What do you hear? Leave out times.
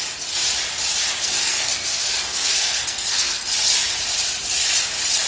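Manual chain hoist being hauled to lift a steel column.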